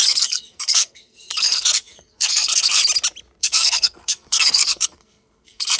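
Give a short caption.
Green-cheeked conure chicks giving harsh, hissy begging calls while being hand-fed.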